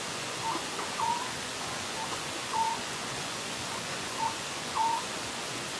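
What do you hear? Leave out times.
Night forest ambience: a steady hiss of light rain or running water.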